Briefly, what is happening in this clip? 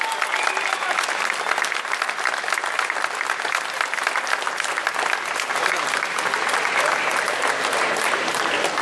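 An audience applauding at the close of a speech: dense, continuous clapping from many hands, with crowd voices underneath.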